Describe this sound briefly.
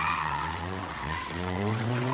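Fiat Cinquecento rally car driven hard round a tight tarmac course: the engine revs up and down again and again through gear changes and braking, with tyres squealing.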